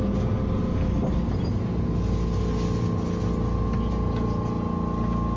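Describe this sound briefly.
Tram running, heard from on board, with a steady low rumble and hum.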